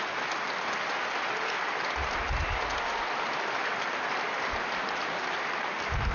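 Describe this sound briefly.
Audience applauding steadily.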